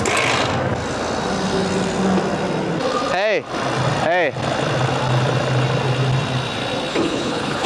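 Busy pedestrian street ambience with indistinct background chatter and a steady low hum. Just past the middle come two brief swooping tones, each rising then falling, about a second apart.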